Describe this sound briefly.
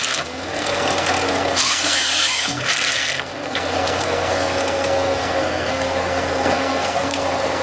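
Ponsse forestry harvester working: the engine and hydraulics run steadily while the harvester head feeds a stem through its rollers and delimbing knives, with repeated short bursts of the chain saw cutting and branches cracking off.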